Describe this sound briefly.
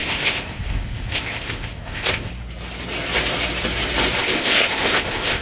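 Clothes and other items being handled and stuffed into a Supreme North Face duffel bag: irregular rustling and crinkling with soft knocks, pausing briefly now and then.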